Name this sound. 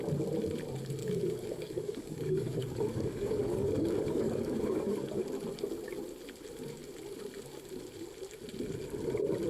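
scuba bubbles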